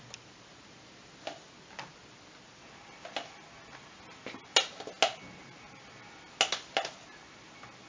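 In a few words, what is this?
paint bottle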